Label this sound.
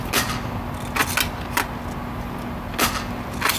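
airsoft gun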